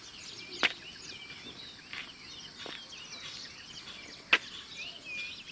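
Many small birds chirping and twittering over a faint outdoor background, with two sharp clicks cutting through, about a second in and again past the middle, plus a couple of fainter ones.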